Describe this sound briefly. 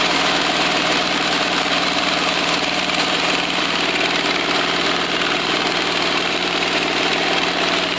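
Motor-driven power hammer running steadily, its ram hammering rapidly on a long metal trim strip fed through the dies: a constant machine hum under a fast chatter of strokes.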